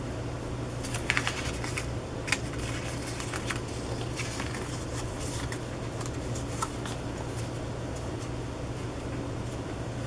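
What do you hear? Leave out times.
Paper rustling and handling, with scattered light clicks and taps as a paper strip and a card tag are moved and pressed together, over a steady low hum.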